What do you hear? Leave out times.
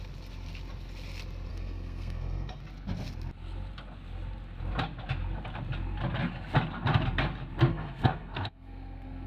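JCB backhoe loader's diesel engine running steadily.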